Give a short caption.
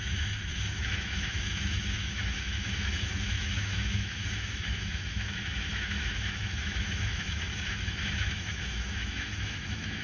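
A motorcycle engine running at road speed under a steady rush of wind on the microphone.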